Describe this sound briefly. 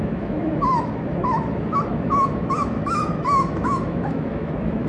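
Four-week-old Australian Labradoodle puppies whimpering and yipping.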